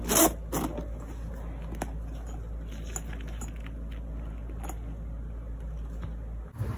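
Zipper of a padded laptop sleeve being pulled, strongest about half a second in, followed by soft rustling and handling clicks. Near the end, small taps of a stylus tip on a tablet screen.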